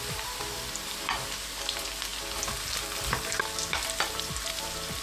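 Chopped onions frying with spices in hot oil in a kadhai, a steady sizzle. Sharp clicks of the stirring spoon against the pan are scattered through it, several bunched together near the middle.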